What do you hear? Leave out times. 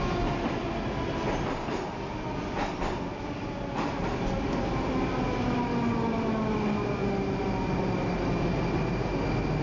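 Rusich 81-740/741 metro train heard from inside the car as it slows down: the traction-motor inverter whine slides steadily down in pitch over the rumble of the wheels on the rails.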